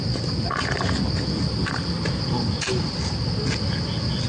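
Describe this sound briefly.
Steady high-pitched drone of insects, with a few faint clicks and knocks scattered through.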